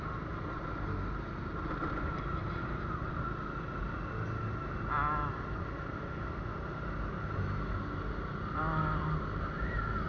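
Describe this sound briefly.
Motorbike on the move: steady engine and wind rumble with road noise, and a steady high whine.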